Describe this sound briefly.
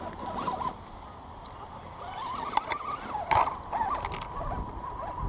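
Axial Deadbolt 1/10-scale RC crawler's stock brushed electric motor whining up and down with the throttle as it crawls over rocks, with a few sharp knocks of tyres and chassis against the rock.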